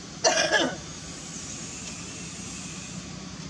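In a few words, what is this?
cough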